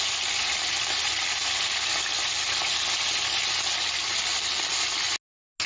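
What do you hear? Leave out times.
Cornstarch-coated pork pieces sizzling steadily in hot vegetable oil in a frying pan, browning to a golden crust.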